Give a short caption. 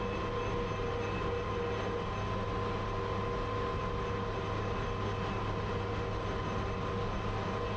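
Daimler Ferret Scout Car Mk.1/2 driving at steady road speed, its Rolls-Royce B60 straight-six petrol engine running under load with a steady whine over a deep rumble.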